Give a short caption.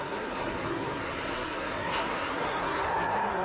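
Boeing 777-300ER's GE90 turbofans at takeoff thrust during the takeoff roll.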